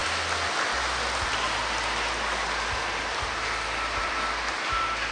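An audience applauding: steady clapping from many hands that begins abruptly and holds at an even level.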